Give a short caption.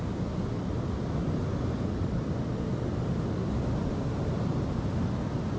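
Steady rushing of river water, an even noise without change.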